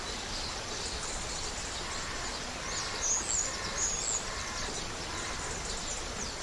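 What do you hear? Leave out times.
A creek running steadily over rocks.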